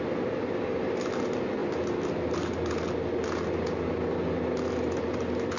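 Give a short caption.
Plastic 3x3 Rubik's cube being turned by hand.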